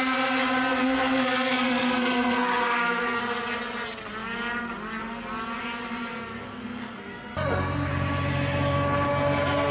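Racing snowmobile engines running at high revs, their pitch holding and then sliding down as the sleds pull away and fade. About two-thirds of the way through, the sound cuts abruptly to another stretch of sled engines, louder and deeper, rising and falling in pitch.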